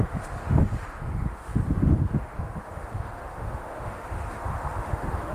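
Wind buffeting the microphone: an uneven, gusty low rumble.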